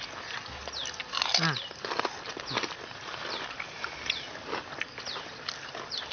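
Several people eating cooked snails and tofu with their fingers: chewing, lip-smacking and sucking at fingers, with small clicks and crunches. Short falling chirps repeat in the background.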